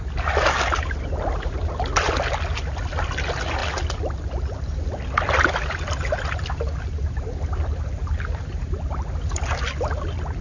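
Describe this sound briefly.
Water splashing and dripping off a fishing net as it is hauled hand over hand out of shallow muddy water.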